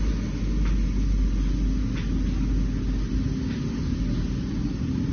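Steady low rumble of road traffic, easing about three seconds in, with a few faint clicks over it.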